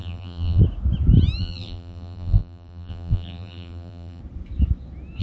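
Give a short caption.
Birds calling: many short chirps.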